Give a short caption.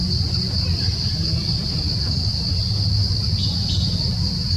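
A steady, high-pitched insect chorus.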